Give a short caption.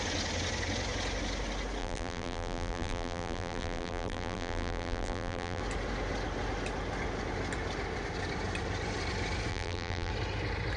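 Class 47 diesel locomotive's Sulzer V12 engine working hard as the locomotive pulls a train away under power, with a rising whine.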